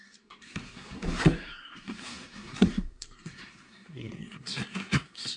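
Scissors cutting along the packing tape of a cardboard shipping box: scraping cuts with several sharp clicks and knocks of blade and box, the loudest about one and two and a half seconds in.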